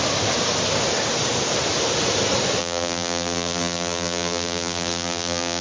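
Waterfall at close range: a steady, dense rush of water pouring down a rock face.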